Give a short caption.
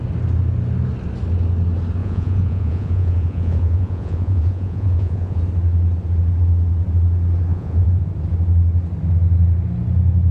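Passenger train cars rolling past, their wheels clicking over rail joints.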